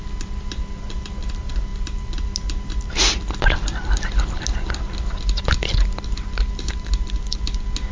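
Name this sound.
whispering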